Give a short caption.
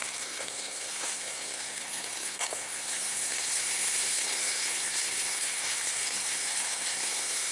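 Ají amarillo and ají mirasol sizzling as they fry in oil in a frying pan.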